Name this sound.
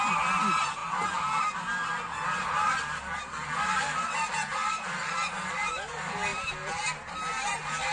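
goose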